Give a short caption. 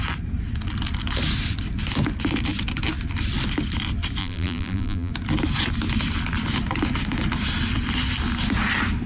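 A small sheet of origami paper being folded by hand, its corners brought in to the centre and creased down: faint, irregular paper rustling and crinkling with short, sharper crackles as the folds are pressed.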